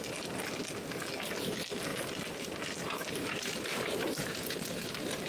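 Fried rice with beef and vegetables sizzling and crackling in a hot pan over a portable gas burner turned up high, a dense stream of irregular crackles.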